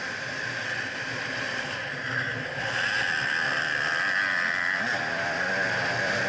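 Gas Gas EC300 300cc two-stroke dirt-bike engine running under load while being ridden. The revs ease off briefly about two seconds in and pick up again about a second later.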